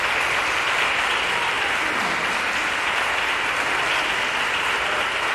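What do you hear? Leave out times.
A choir's final chord dying away with the room's echo, a moment of quiet.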